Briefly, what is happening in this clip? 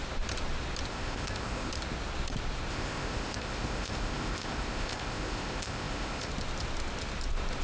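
Computer keyboard keys being pressed.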